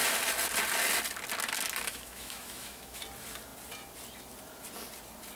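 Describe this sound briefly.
Crushed Doritos tortilla chips crackling and crunching as they are scattered and pressed by hand over a casserole in a cast iron Dutch oven.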